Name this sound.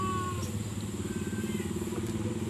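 cat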